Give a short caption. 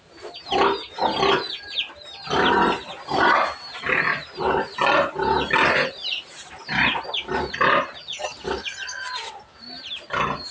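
Pigs squealing and grunting over and over in quick, harsh calls. It is the racket of hungry pigs at feeding time.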